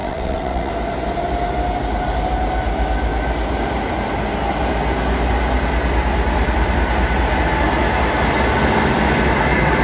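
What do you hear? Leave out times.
Class 241 'Ludmilla' diesel locomotive running under load as it hauls a heavy timber train past.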